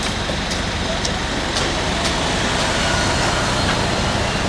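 Honda CB1300 Super Four's inline-four engine idling steadily through a Nojima FASARM full aftermarket exhaust system.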